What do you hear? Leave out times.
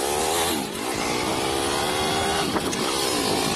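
Motorcycle engine running while being ridden, its pitch climbing and dropping several times as the throttle is opened and eased.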